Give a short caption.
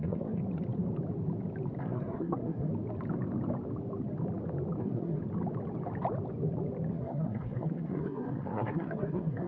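Aquarium water bubbling and gurgling: a steady low churn with frequent small irregular pops and plinks.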